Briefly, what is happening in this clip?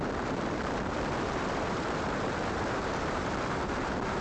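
Steady wind noise buffeting the microphone on a motorcycle at highway speed, with the 2006 Suzuki GS500F's parallel-twin engine running underneath at a constant cruise.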